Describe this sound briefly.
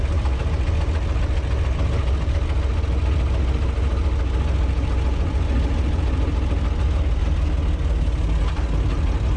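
UTB Universal U445 DT 4x4 tractor's diesel engine running steadily while the tractor drives along, heard from inside its cab as a loud, even low drone.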